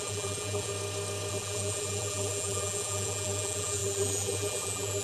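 Lathe parting off a steel bushing with a 2 mm parting tool: a steady high-pitched cutting whine over the lathe's running hum, sliding slightly lower in pitch near the end as the cut goes deeper.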